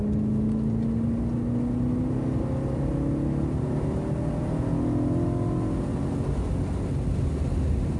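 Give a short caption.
2013 BMW M3's V8 engine heard from inside the cabin during a track lap.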